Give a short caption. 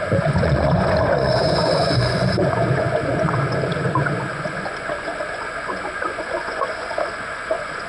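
Scuba breathing heard underwater.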